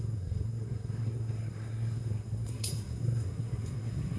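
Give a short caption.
Steady low rumble, with about half a dozen light, sharp clicks of small parts as a mount is fitted onto a handheld night-vision scope.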